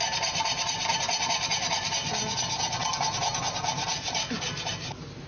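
Kitchen knife blade scraping burnt-on black residue, softened by baking soda and vinegar, off the metal surface of a tawa in rapid back-and-forth strokes. The scraping stops about five seconds in.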